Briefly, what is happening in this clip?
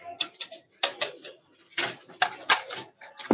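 Hammer tapping a nail through a thin perforated metal sheet on a wooden board, punching holes.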